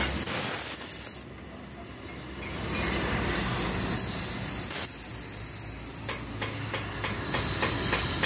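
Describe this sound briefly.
Gas cutting torch hissing as it cuts out a baffle inside a Yamaha Jupiter Z muffler, with rapid crackling from the burning steel.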